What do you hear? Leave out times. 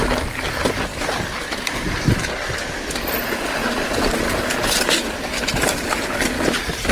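Mountain bike riding over a dry dirt and gravel trail.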